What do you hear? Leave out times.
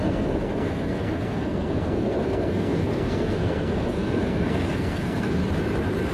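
Freight train cars (covered hoppers, open hoppers and boxcars) rolling steadily past close by: a continuous rumble of steel wheels on rail with clickety-clack over the rail joints.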